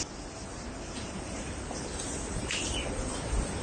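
Steady, high-pitched chorus of insects in tropical forest, with one short tick about two-thirds of the way through.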